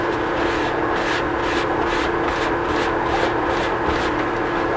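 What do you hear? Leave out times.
Leather dye being scrubbed onto a small leather key chain with a dye-soaked pad over paper towels, with gloved hands: quick, repeated rubbing strokes.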